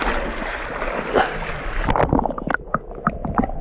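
Shallow, clear river water rippling over gravel, then splashing and gurgling as a hand scoops at it. About two seconds in the sound turns muffled, as if heard at or under the water surface, with a run of short sharp splashes.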